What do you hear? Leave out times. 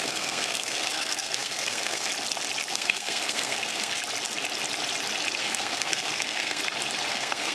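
Fish bubbling and sizzling in a clay pot.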